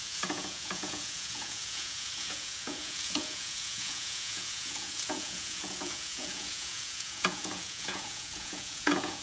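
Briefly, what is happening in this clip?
Grated coconut, onion, tomato and dried red chillies frying in a pan with a steady sizzle, while a wooden spatula stirs them, scraping across the pan in irregular strokes.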